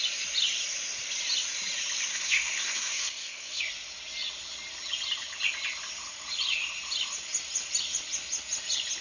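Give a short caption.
Small birds chirping steadily, with short falling calls and three loud, rapid trills, over a steady high-pitched hiss.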